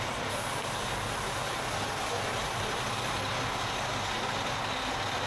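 Diesel engine of a Coca-Cola Christmas semi truck running steadily with a constant low hum.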